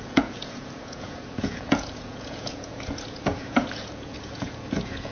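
Silicone spatula stirring saucy shredded chicken in a metal pressure-cooker inner pot: wet squelching and scraping, with irregular light knocks of the spatula against the pot wall.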